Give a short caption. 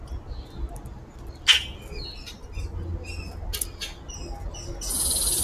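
Backyard birds at a feeder chirping faintly and sporadically.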